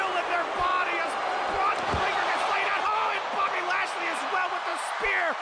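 Plastic action figures knocked about in a toy wrestling ring, giving a few short thumps, over a background of voices.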